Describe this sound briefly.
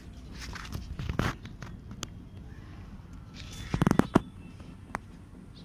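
Selfie stick with built-in tripod legs being handled and collapsed: scattered plastic and metal clicks and rattles.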